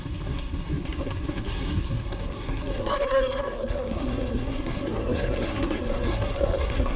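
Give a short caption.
Mountain e-bike riding down a forest singletrack: a continuous rumble of wind on the handlebar-mounted camera mixed with tyres rolling over rough ground.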